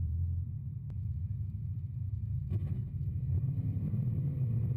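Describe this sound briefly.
Nissan S13 drift car's 7-litre LS7 V8 running at low revs.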